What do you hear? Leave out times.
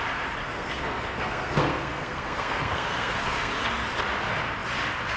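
Steady ice-rink noise of skates on the ice and the arena's ventilation hum during a hockey game, with a few sharp knocks from play.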